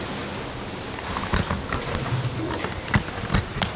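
Sea water sloshing and splashing around a kayak in a sea cave, with a run of sharp slaps and splashes starting about one and a half seconds in; the two loudest come near the end.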